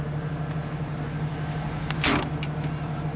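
Jeep Cherokee's rear tailgate being shut, one brief loud sound a little past halfway, over a steady low hum.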